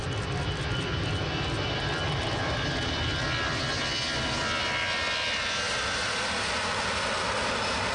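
Twin turbofan engines of an Airbus A320-family airliner running loud as it rolls along the runway close by: a deep rumble under a whine whose tones slide down in pitch from about midway as the jet passes and moves away.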